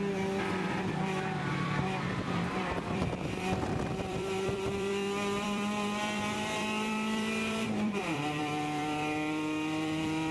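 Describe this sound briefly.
Race car's engine heard from inside the cabin, held at high revs with its pitch slowly climbing and dipping.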